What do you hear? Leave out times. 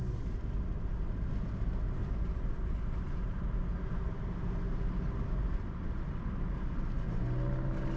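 Car driving on a city road, heard from inside the car.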